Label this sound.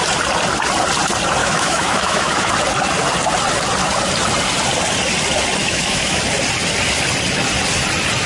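stream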